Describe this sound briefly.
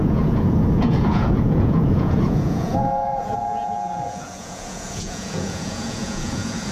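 A4 Pacific steam locomotive running, heard from the footplate: a dense roar of wheels, motion and wind with scattered rail clicks.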